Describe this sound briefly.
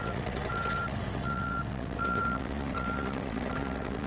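Komatsu PC35MR mini excavator's diesel engine running as the machine tracks about, its travel alarm beeping steadily and evenly. The engine grows louder at times under load.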